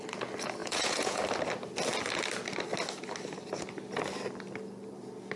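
Plastic bag of Craisins dried cranberries crinkling in bursts as it is handled and tipped over a bowl, starting about half a second in and fading near the end.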